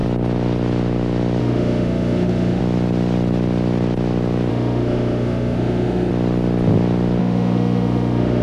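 A steady low drone with a buzzy stack of overtones, unchanging in pitch, with a brief wobble about six and a half seconds in.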